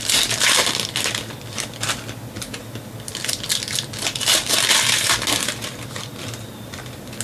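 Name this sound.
card pack wrapper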